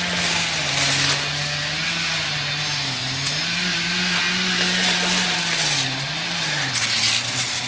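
A motor engine running steadily in the background, its pitch sagging and coming back up several times. Leaves rustle as hands move through the squash plants.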